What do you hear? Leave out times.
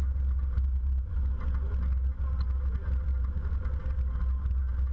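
Motorcycle cruising at a steady speed: the engine runs under a steady, deep rumble of wind buffeting the microphone, with no break or change in pace.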